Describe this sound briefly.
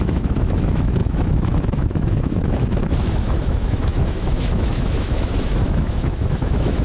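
Strong wind buffeting the microphone over the rush and splash of water past a small motorboat running fast on open water.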